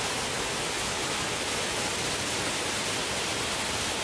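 Loud, steady rushing of whitewater from the Eisbach's standing river wave, the water churning fast through the channel.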